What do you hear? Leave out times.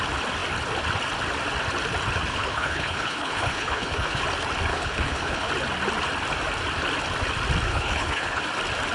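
Water in a shallow rock-lined ditch stream running steadily over stones and small step drops, a continuous splashing trickle.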